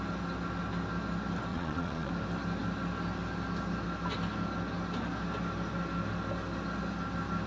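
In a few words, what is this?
boat engine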